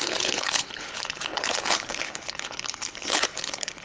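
Foil wrapper of a Panini Chronicles basketball card pack crinkling and tearing as it is opened by hand, in irregular rustling bursts, with the loudest crackle about three and a half seconds in.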